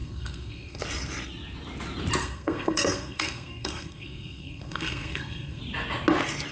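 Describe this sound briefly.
A spoon stirring thick banana-bread dough in a glass bowl, clinking against the glass at irregular intervals.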